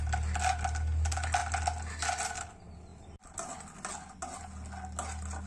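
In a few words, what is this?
cashews frying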